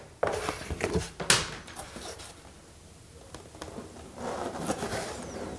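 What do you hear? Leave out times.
Corrugated cardboard rustling and crackling as it is handled, glued with a hot glue gun and pressed into place, with scattered sharp clicks.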